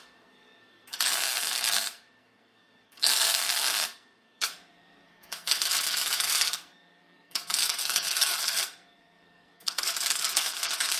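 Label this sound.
MIG welder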